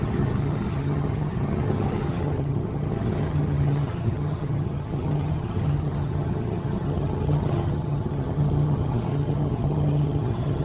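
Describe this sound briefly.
De Havilland Canada Dash 8-100's twin turboprop engines and propellers at takeoff power, heard from the cabin beside the propeller: a loud, steady propeller drone with a pulsing beat, through the takeoff roll and liftoff into the climb.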